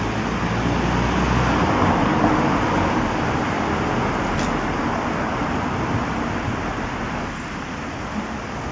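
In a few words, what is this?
traffic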